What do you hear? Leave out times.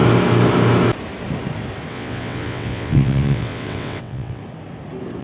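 Boat engines running as inflatable assault boats get under way and move across the water, with wind on the microphone.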